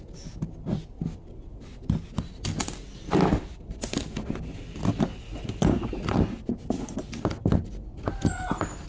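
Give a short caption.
Sharp plastic clicks and snaps from a Toyota Vios combination switch being handled and pried apart, its housing clips popping.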